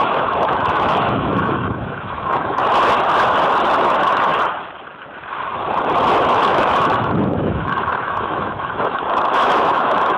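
Rushing noise of skiing fast downhill: wind buffeting the phone's microphone over the sound of skis scraping across firm spring snow. The noise is loud and swells and eases, dropping briefly about halfway through.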